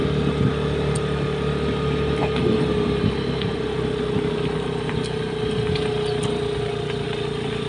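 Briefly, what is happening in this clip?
Motorbike engine running at a steady cruising speed with light rattling.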